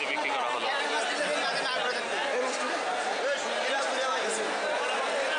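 Crowd of people talking loudly over one another: the continuous chatter of a busy, packed fish market.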